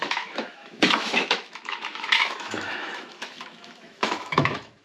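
Knocks and clattering from the wooden cabinet under a kitchen sink being opened and handled, with two sharp knocks near the end.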